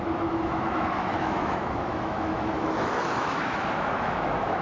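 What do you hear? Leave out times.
Steady road traffic noise from lorries and cars passing on a busy main road: continuous tyre and engine rumble with no breaks.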